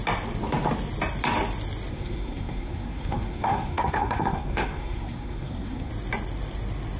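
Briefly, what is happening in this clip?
Floured mackerel fillets sizzling skin-side down in olive oil in a steel frying pan, with several sharp pops standing out over the steady sizzle.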